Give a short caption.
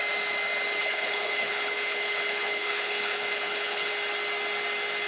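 Handheld craft heat tool (embossing heat gun) running steadily to dry wet marker ink on a canvas: a continuous blowing hiss with a steady high whine.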